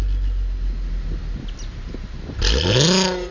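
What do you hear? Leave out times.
The 3.2-litre naturally aspirated VR6 V6 of a 2008 Mk5 Volkswagen Golf R32, heard close at its twin centre exhaust pipes. It idles.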